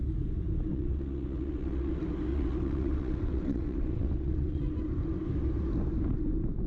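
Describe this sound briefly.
Sport motorcycle engine running at a steady cruising speed while riding, a constant hum over a heavy low rumble of wind and road.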